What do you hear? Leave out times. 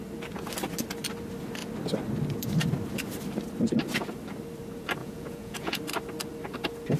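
Irregular metallic clicks and clinks of hand tools as a torque wrench and socket are worked on and off a motorcycle's steering-stem ring nut, with a steady faint hum underneath.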